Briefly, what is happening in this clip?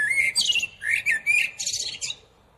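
Common blackbird (Turdus merula) singing.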